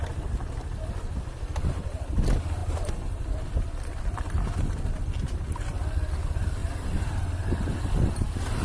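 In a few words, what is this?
motorcycle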